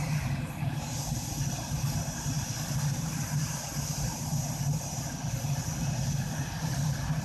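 F/A-18 Hornet jet fighters taxiing, their twin General Electric F404 turbofan engines running at low taxi power: a steady deep rumble under a high jet whine that grows stronger about a second in.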